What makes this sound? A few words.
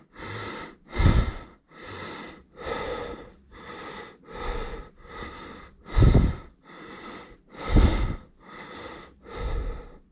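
breathing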